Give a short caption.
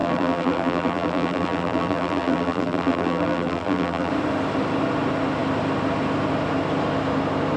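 Lucas model 41 horizontal boring mill running steadily, its cutter climb-milling the edge of a plywood disc as the rotary table turns. A steady machine hum sits under the rough, continuous noise of the cutter chewing through the wood.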